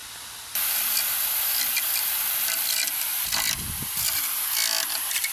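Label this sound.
grass cutter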